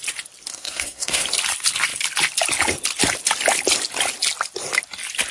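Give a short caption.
A small dog digging with its front paws in wet mud at the edge of a puddle: rapid, irregular scraping, squelching and splashing of mud and water.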